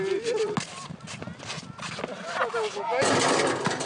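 A basketball being dribbled on an outdoor court, a run of short bounces, under faint voices of players; a rush of noise near the end.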